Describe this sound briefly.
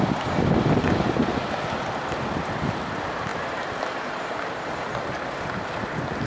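Wind buffeting the microphone in several gusts over a steady outdoor background noise.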